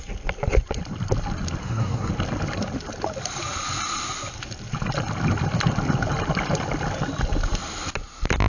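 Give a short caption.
Underwater sound of scuba breathing.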